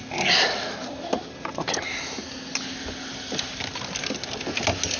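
Several short, sharp knocks and clicks at irregular intervals over a faint steady hum.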